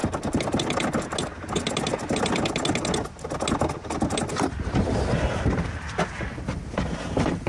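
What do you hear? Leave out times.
Socket ratchet clicking in quick runs, with metal clinks and knocks, as bolts are undone on a truck-bed drawer system.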